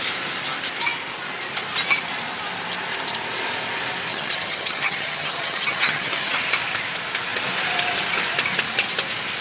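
Busy roadside traffic, a steady noisy hiss with running vehicle engines, with many short sharp clicks scattered through it.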